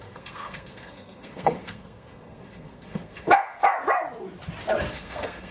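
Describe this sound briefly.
A dog giving short barks.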